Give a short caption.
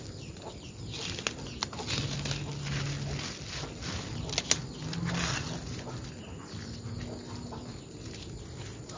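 Chickens clucking quietly, with a few short low calls.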